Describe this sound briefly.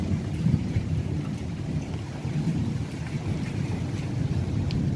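Flash floodwater rushing down a street as a steady wash of noise.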